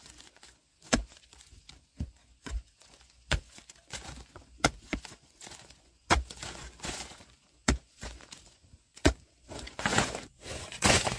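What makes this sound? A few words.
pickaxe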